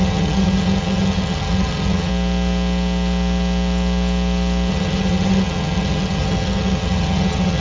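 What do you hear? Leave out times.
Steady electrical mains hum with a buzzing edge, unchanging, with no other sound over it.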